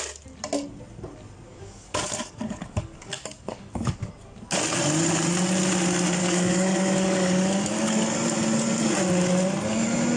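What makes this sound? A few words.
blender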